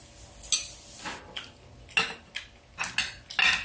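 Metal chopsticks clicking and scraping against a grill pan and each other while picking up pieces of grilled pork: about half a dozen short, irregular taps, the sharpest a little under a second in and near the end.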